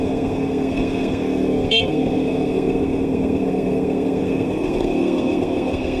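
An off-road vehicle's engine idling steadily and faintly, with one short high toot about one and a half seconds in.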